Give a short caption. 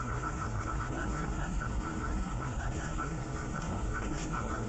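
Handheld phone keypad beeping as its buttons are pressed: short beeps at two alternating pitches in quick, irregular runs, over a steady low background rumble.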